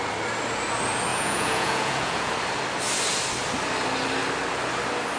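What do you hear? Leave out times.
Street traffic with a large vehicle passing.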